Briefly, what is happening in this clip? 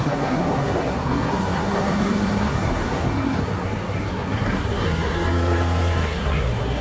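Road traffic on a city street: cars and vans driving past with a steady engine and tyre noise.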